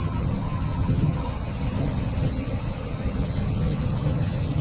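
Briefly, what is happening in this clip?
A steady, high-pitched chorus of summer insects.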